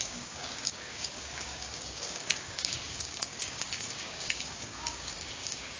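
Steady rain falling: an even hiss with many irregular ticks and spatters of drops hitting surfaces.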